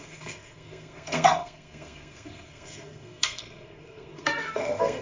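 A few scattered knocks and clinks of cooking utensils against a metal pan and pot. The loudest knock comes about one and a half seconds in, a sharp click follows a couple of seconds later, and there is a short ringing clink near the end.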